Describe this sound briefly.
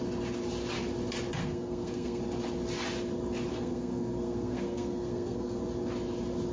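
Steady electrical hum throughout, with a few light clicks and knocks from crab legs being handled at the cooking pot.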